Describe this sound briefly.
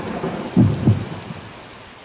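Thunderstorm.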